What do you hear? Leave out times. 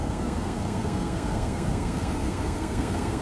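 Heavy ocean surf breaking and washing up the beach.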